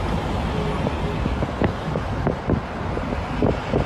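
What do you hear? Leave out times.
Steady outdoor road-traffic rumble, with many short sharp knocks scattered through it.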